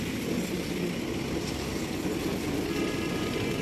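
Steady low engine rumble and road noise from a vehicle being ridden along a road.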